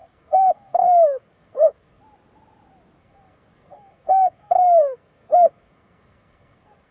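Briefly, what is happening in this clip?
Spotted dove cooing.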